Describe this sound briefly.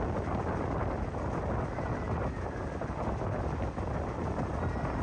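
Passenger train carriage running at speed, heard at an open window: a steady rumble and rattle of wheels on rails, with many small clicks and knocks, and wind buffeting the microphone.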